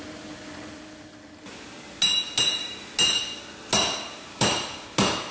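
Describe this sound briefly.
A grinding wheel spinning with a steady hum.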